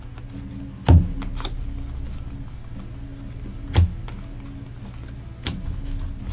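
Baseball trading cards being handled and sorted by hand: a handful of sharp taps and clicks as cards are flicked through and set down onto piles on the table, the loudest about a second in, over a steady low hum.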